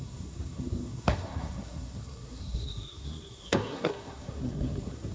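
Aerial fireworks: a sharp bang about a second in, then a whistle falling in pitch for nearly two seconds that ends in a loud shell burst, with a second crack right after.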